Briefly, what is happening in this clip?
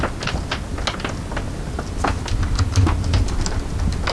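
Hand-cleaning an engine's metal valve cover with a sponge and cloth: irregular small clicks and taps with soft rubbing and scuffing.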